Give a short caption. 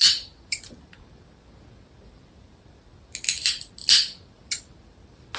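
Cat nail clippers snipping a tabby cat's claws.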